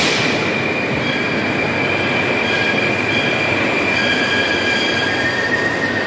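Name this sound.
metro train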